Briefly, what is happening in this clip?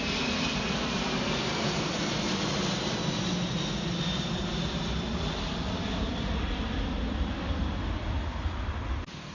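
Boeing 747 jet engines roaring as the four-engine airliner climbs out overhead, with a whine that falls in pitch as it passes.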